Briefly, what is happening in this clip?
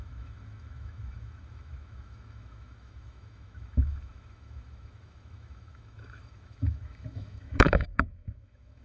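A kayak being paddled, with a steady low rumble of water and air around the hull.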